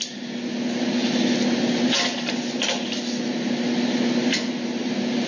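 A few sharp metallic clicks and clinks of a socket and torque wrench on a spindle nut, torquing the nut to 24 foot-pounds, over a steady background hum.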